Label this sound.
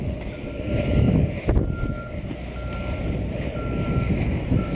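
reversing alarm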